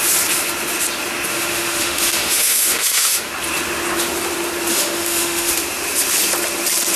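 Steady hum of a large Océ photocopier running while it warms up, with a few short clicks and knocks about two and a half seconds in and again near the end.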